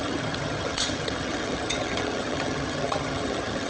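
A few light metallic clicks of a hand tool being fitted to the fork clamp's pinch bolt on a motorcycle, one sharp click about a second in and fainter ticks after, over a low steady hum.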